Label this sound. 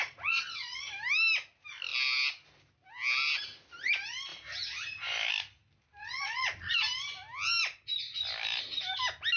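parakeet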